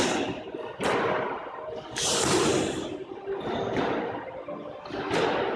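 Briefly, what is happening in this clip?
Strikes landing on padded focus mitts.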